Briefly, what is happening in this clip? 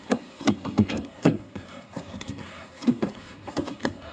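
Irregular clicks and knocks of hands and a screwdriver working stubborn fuel hoses off the metal fittings of a fuel-tank sending unit.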